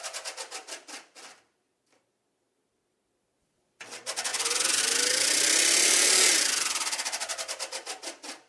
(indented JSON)
{
  "title": "Montreal: Apt., Terrasse St. Denis - Apt. 407 334, Terrasse St. Denis",
  "date": "2008-06-18 15:00:00",
  "description": "equipment used: Nagra Ares MII\nKitchen extractor fan",
  "latitude": "45.52",
  "longitude": "-73.57",
  "altitude": "35",
  "timezone": "America/Montreal"
}